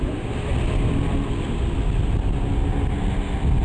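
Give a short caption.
Outboard motors on a cabin boat running under throttle, their pitch rising and falling as the boat powers through breaking surf on a river bar crossing.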